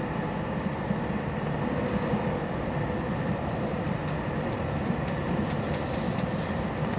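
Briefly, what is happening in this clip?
Passenger-cabin noise of a JR Hokkaido 789 series electric limited express train running: a steady low rumble of the wheels on the rails with a faint steady hum above it.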